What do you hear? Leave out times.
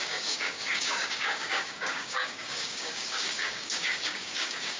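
A Eurasier puppy and its mother play-wrestling on a tile floor: dog panting.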